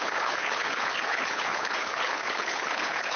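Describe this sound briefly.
Audience applauding steadily: dense, even clapping with no rhythm.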